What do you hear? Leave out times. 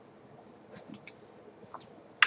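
Computer keyboard keystrokes while editing code.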